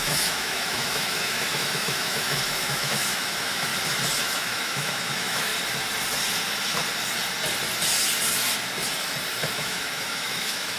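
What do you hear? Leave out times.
Canister vacuum cleaner running steadily, its wand sucking plastic shavings out of freshly drilled holes in a plastic tote lid, with a few short louder rushes of air.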